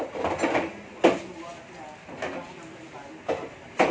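A few sharp clacks typical of billiard balls striking, the loudest about a second in and two more near the end, over murmuring voices.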